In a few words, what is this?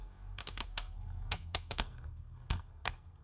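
spinning top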